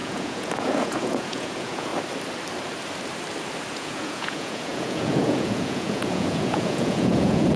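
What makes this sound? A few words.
thunderstorm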